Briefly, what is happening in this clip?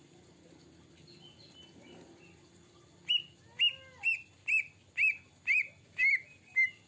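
Caged green leafbird singing its imitation of a plaintive cuckoo (kedasih).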